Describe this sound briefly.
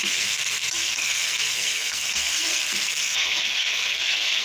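Tomato and spice masala sizzling hard in hot oil in a wok, fried on high heat, with a few sharp clicks of the spatula against the pan.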